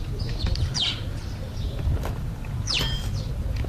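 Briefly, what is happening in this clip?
Birds chirping in short loud bursts.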